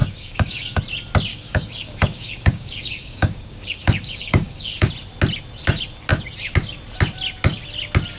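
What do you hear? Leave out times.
Wooden pestle pounding in a mortar, a steady run of dull knocks.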